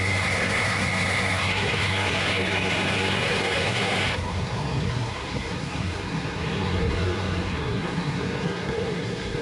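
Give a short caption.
Engine of a small tracked rice combine harvester running steadily.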